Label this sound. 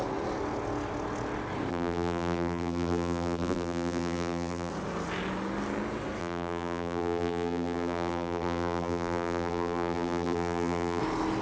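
race truck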